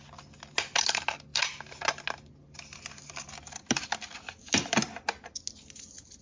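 Sharp clicks and taps of hard plastic as fingernails handle a small pink plastic L.O.L. Surprise toy capsule and work its little snap doors, in irregular bunches of several clicks.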